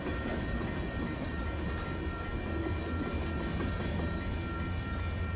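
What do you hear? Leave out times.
Union Pacific freight train's cars rolling past close by: covered hoppers, a flatcar and tank cars rumbling over the rails, with a heavy steady low rumble and several steady high ringing tones held over it.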